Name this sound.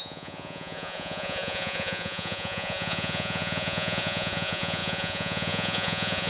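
vehicle engine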